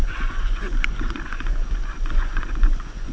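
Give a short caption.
Muffled rustling and handling noise picked up by an RC seaplane's onboard camera as the downed model lies in dry reeds and grass, with a few faint ticks over a low wind rumble on the microphone.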